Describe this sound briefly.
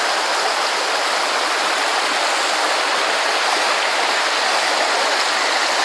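Partly iced-over mountain stream running among rocks: a steady rushing of water.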